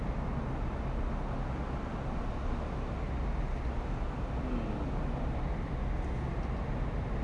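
Mazda MX-5 roadster driving on a motorway with the top down: steady wind, tyre and engine noise.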